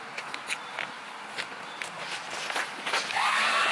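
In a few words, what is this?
heat gun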